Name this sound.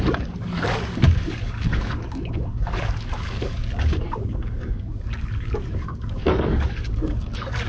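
water splashing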